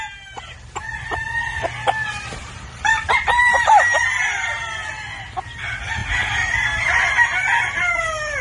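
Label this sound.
rooster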